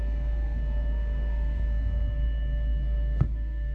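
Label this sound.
car engine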